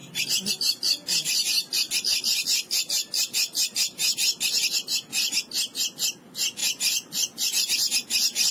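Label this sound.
myna chick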